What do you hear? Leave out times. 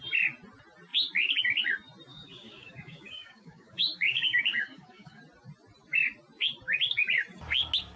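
Red-whiskered bulbul of the Huế strain singing.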